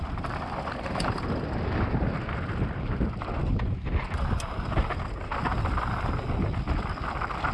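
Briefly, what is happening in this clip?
Wind rushing over the microphone with the steady rumble and rattle of a mountain bike riding downhill on a dirt trail.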